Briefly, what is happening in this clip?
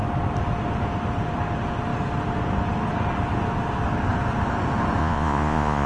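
A CAF Urbos 3 low-floor tram passing close and pulling away, leaving a steady low street rumble. A faint steady high tone holds throughout.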